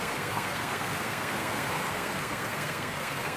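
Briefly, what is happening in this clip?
Water jets of an indoor decorative fountain splashing back into its basin.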